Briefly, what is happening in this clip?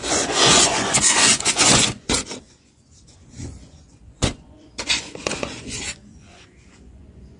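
Rustling and rubbing of plastic-wrapped spare-parts packaging as it is handled.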